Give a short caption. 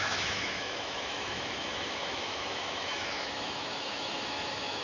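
Handheld hair dryer blowing steadily, a rush of air with a faint steady whine from its fan motor.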